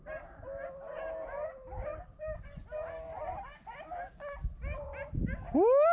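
Pack of rabbit hounds baying and yelping in a continuous chorus, opening on the track of a freshly jumped rabbit. About five and a half seconds in, one dog close by gives a single loud rising howl.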